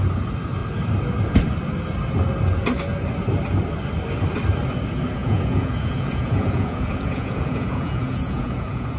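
Tow truck's engine idling with a steady low rumble, with two sharp knocks about one and two and a half seconds in and a brief hiss near the end.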